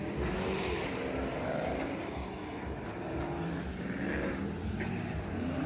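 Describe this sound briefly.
Car engines revving up and down over and over in a wavering drone, with tyres spinning and sliding on wet pavement as the cars drift and do donuts.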